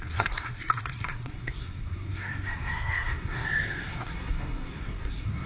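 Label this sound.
water splashing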